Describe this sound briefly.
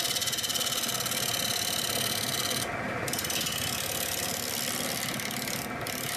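Wood lathe spinning a cherry platter blank while a bowl gouge cuts into it, a steady loud cutting hiss over the lathe's running.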